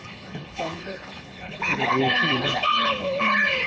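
A child's high-pitched voice calling out, one drawn-out call of about two seconds starting about halfway through, with fainter voices before it.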